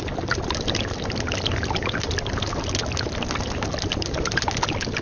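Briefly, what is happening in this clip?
Bubbling cauldron: a steady, continuous run of small liquid pops and gurgles over a low, even rumble.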